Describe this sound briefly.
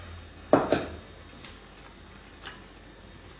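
A spoon knocking against a clay cooking pot.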